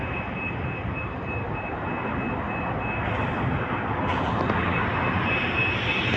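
Bus terminal traffic noise with a thin high tone that comes and goes. Near the end, a diesel city bus engine comes close and gets much louder.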